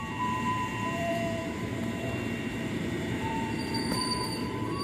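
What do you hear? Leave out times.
Electric commuter train running into the platform.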